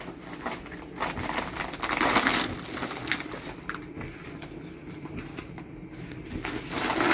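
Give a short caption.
Dry white powder poured from a woven plastic sack onto a heap of sand, with the sack rustling and crinkling. The pouring comes in several hissing bursts.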